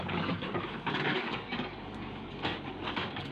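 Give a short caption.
Caterpillar 312 hydraulic excavator digging: its diesel engine runs steadily under load.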